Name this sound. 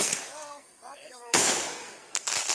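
fireworks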